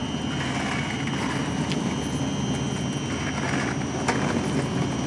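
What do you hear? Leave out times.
Skateboard wheels rolling on a concrete platform: a steady low rumble with a few faint clicks as the wheels cross joints in the slabs.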